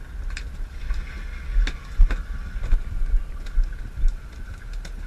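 Fishing boat's engine humming steadily under low wind rumble on the camera microphone, with scattered sharp clicks and knocks.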